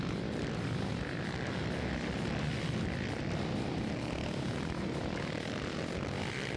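A steady engine drone, running at an even level.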